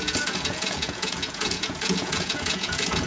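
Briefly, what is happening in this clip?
Vintage straight-stitch treadle sewing machine stitching, its needle mechanism clattering in a rapid, even rhythm.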